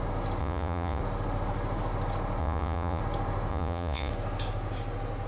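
A steady low machine hum, with a few faint soft dabs of a pastry brush on the food. About five seconds in, a short clatter of kitchenware as the dish things are moved.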